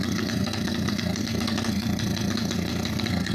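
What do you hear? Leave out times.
Motorcycle engines running through loud aftermarket BSS exhausts, heard in cut-together clips. First comes a long, steady high-revving run.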